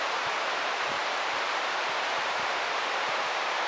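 Steady, even rushing hiss of forest ambience, with no distinct calls or knocks.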